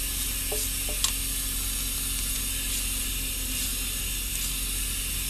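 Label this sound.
metal parts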